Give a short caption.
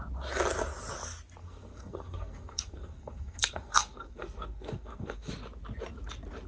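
Close-up eating of crispy fried fish.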